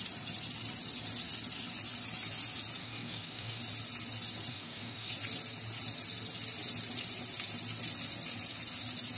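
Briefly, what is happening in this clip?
Hot oil sizzling steadily around a whole masala-coated fish shallow-frying in a pan: an even, bright hiss.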